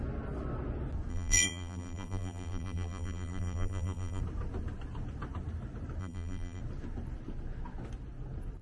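Steady low rumble, with one short bright ringing tone about one and a half seconds in and faint light ticks after it; the rumble drops away near the end.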